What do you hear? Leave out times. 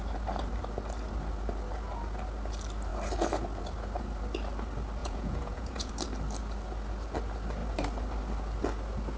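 A person eating close to the microphone, biting and chewing with scattered crunches.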